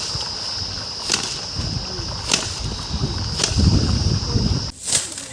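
Rice stalks being cut by hand with a sickle: crisp swishing cuts about once a second, over a steady high-pitched drone that stops abruptly about four and a half seconds in.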